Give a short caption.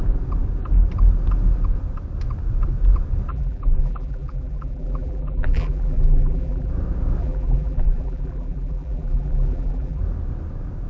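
A car driving, with a steady low rumble of engine and road noise.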